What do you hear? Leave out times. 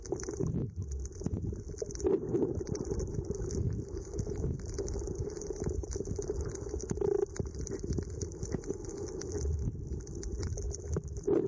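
Muffled, churning water noise from a camera held just under the sea surface, with irregular knocks and splashes against the housing.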